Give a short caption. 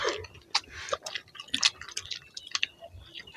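Chewing and wet mouth sounds of people eating soft khichuri (rice and lentils) by hand, with scattered small clicks of lips and fingers.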